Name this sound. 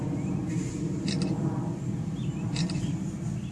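engine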